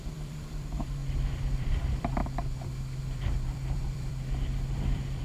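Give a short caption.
Jet ski engine running under way at speed, its drone shifting in pitch a few times as the throttle changes, over a steady hiss of wind and water spray.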